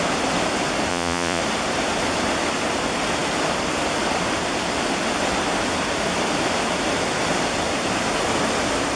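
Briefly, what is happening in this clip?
A tall waterfall plunging down a rock face, making a steady, loud rushing roar of falling water.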